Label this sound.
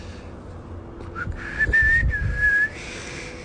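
whistling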